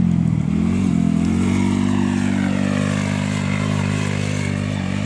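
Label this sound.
go-kart engine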